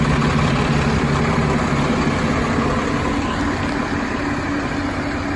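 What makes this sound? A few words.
bus engine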